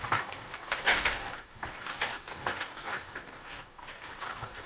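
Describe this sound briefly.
Stiga table hockey game in play: the rods sliding and spinning in the table.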